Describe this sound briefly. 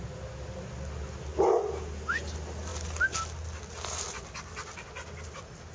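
A young dog barking at play.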